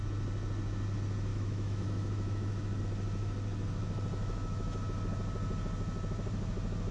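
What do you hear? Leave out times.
Helicopter turbine and rotor noise heard inside the cabin in steady flight.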